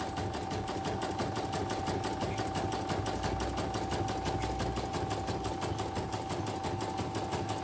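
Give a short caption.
CNY portable computerized embroidery machine stitching at speed: the needle and rotary hook tick in a rapid, even rhythm.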